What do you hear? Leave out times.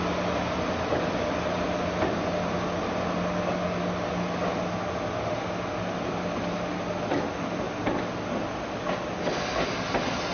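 Train of new Sotetsu 20000 series cars, hauled by an EF66 electric locomotive, rolling past at low speed, its wheels clicking over the rail joints.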